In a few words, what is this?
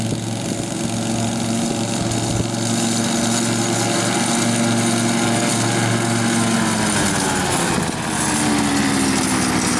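lawn tractor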